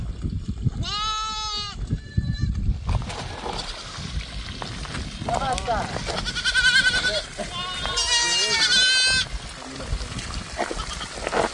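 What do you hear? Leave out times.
Goats bleating again and again.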